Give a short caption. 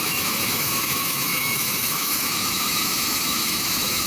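Large vertical band saw running continuously as wooden planks are fed through its blade and ripped into pallet-size pieces. It makes a steady, even, hissing noise that holds at one level throughout.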